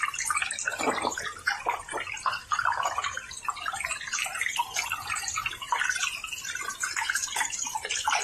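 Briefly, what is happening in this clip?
Small cascade of water trickling and dripping over rocks.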